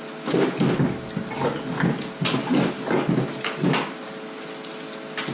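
Metal knocks and clanks from a snowmobile's disconnected two-stroke engine and its engine-bay parts being shifted and worked loose by hand: about ten irregular knocks over three seconds, then only a steady low hum.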